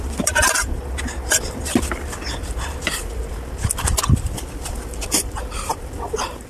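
Scattered soft taps and rustles of food being handled on a wooden cutting board, as toasted ciabatta halves and pickle slices are set down, with one sharper tap about a third of the way in.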